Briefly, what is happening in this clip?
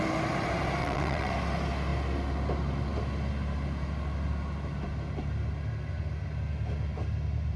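Nagaragawa Railway diesel railcar pulling away from the station, its engine running with rail noise and fading as it recedes.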